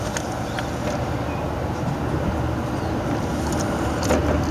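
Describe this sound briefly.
Jeep Wrangler TJ running with a steady low rumble and many scattered clicks and knocks.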